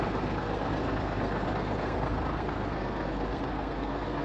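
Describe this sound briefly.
2005 Hino Euro ten-wheeler dump truck's diesel engine idling steadily.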